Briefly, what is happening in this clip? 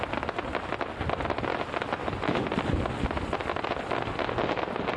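Fireworks display.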